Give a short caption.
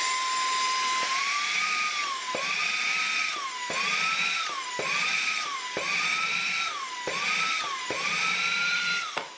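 A brushless mini handheld vacuum-blower spins up to a loud, high, steady whine.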